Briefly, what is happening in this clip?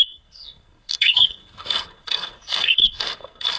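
Prenjak merah, a tailorbird, calling agitatedly in its fighting call.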